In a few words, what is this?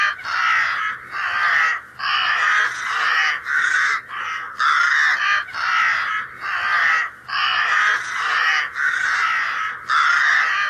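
crow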